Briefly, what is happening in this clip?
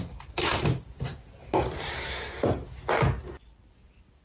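Things being handled and set down on a desk.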